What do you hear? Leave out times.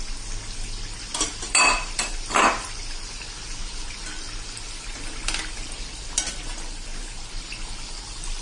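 Samosas deep-frying in very hot oil with a steady sizzle.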